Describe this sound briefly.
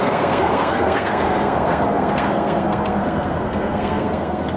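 Slow-moving diesel freight train: the EMD GP38-2 and GP40-2 locomotives' engines run with a steady low hum, while the wheels and cars add a rumble and scattered sharp clanks and clicks.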